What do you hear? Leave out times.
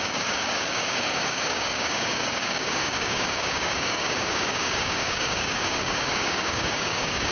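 Waterfalls pouring down rock ledges: a steady, full rush of falling water, its tone shifting slightly a few times.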